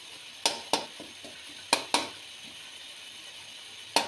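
A spoon knocking and scraping against the pot while stirring keema frying in oil, with five sharp clacks over a low, steady sizzle.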